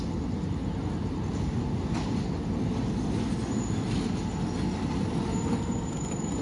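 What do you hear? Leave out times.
Two diesel locomotives, M6 783 and M5B 768, double-heading a long passenger train: the train running into the station.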